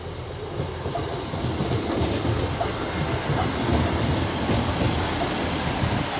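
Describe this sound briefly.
Class 158 diesel multiple unit approaching and passing.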